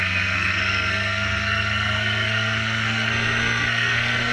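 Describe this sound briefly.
Motorcycle engine under way.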